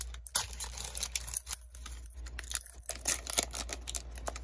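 Foil wrapper of a Panini Prizm trading-card pack crinkling and tearing as it is pulled open by hand: a run of irregular crackles and rips.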